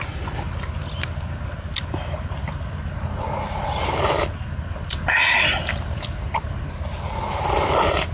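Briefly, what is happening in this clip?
A person eating close to the microphone: chewing, lip smacks and sucking on pieces of boiled pig's leg, in scattered bursts.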